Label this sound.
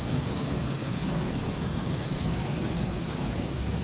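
insects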